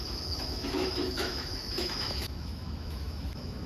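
Crickets chirring, a steady high trill that drops a little in strength about two and a half seconds in.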